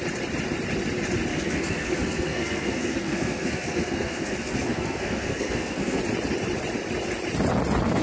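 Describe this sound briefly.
Train locomotive running along the line, a steady drone of engine and rail noise.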